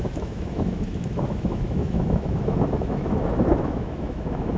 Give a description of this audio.
Donnergrollen, kurzer Hagelschauer, Gebimmel von Kuhglocken, das Gewitter zieht ab. Kein Regen.